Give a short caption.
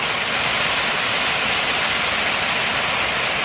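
Waterfall cascading over rock ledges: a steady, even rush of falling water.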